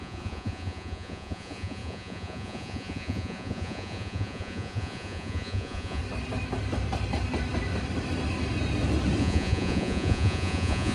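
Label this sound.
freight train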